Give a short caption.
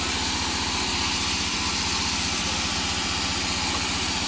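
Large sawmill band saw running steadily, its blade cutting lengthwise through small teak logs.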